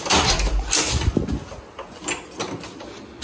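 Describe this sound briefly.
Motel room door being opened and shut: handle and latch clicks and knocks.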